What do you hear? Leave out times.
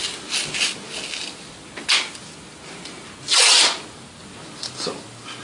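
White athletic strapping tape being pulled off the roll and torn while it is wrapped around an ankle: five short ripping sounds.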